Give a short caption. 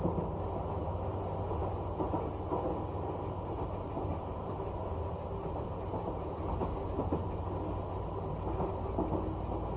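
Chikuho Electric Railway 3000 series electric car running along the line, heard from on board: a steady rumble of wheels on rails, with now and then a sharp click as the wheels pass over rail joints.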